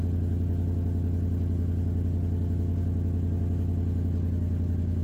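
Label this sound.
truck exhaust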